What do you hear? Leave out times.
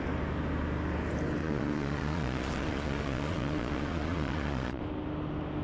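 Steady vehicle engine and traffic noise: a loud, even rushing drone with a constant hum underneath.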